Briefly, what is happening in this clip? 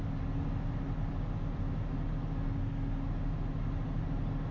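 Freightliner 122SD dump truck's diesel engine running steadily under way, heard from inside the cab.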